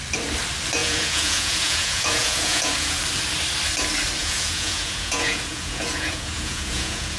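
Fried cauliflower florets sizzling in oil and spice paste in a metal kadai while a metal spatula stirs them, knocking and scraping against the pan about once a second over a steady sizzle.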